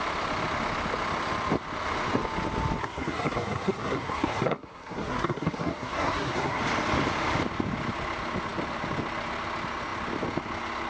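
Diesel engine of a Komatsu PC200 excavator on an amphibious pontoon undercarriage running steadily, with a brief drop in the sound about four and a half seconds in.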